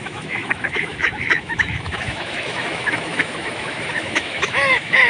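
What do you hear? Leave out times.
A flock of mallards quacking and calling in short, scattered calls.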